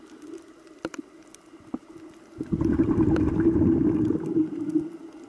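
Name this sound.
scuba bubbles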